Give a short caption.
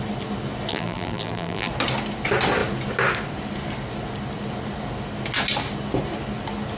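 Stripped wires and small plastic push-in wire connectors handled by hand.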